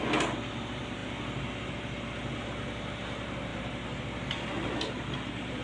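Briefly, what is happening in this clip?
A steady mechanical hum and whir, like a fan or a running appliance. A short knock.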